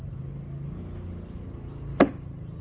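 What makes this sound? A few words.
axe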